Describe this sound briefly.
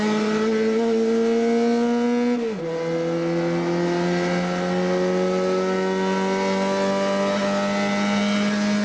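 Onboard sound of a TC 850 race car's engine under full throttle, heard from inside the cockpit. The pitch climbs slowly along the straights and drops sharply as the driver lifts for corners.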